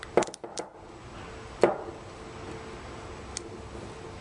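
Small sharp clicks and taps of stainless-steel sampler parts being handled while a seal is fitted, a few scattered over the seconds with the loudest about one and a half seconds in, over a faint steady hum.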